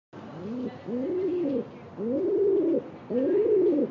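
Pigeon cooing: a run of about four low coos, about one a second, each rising and then falling in pitch.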